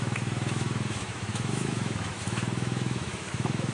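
A small engine running with a rapid, steady pulsing note that dips briefly twice, and a sharp knock near the end.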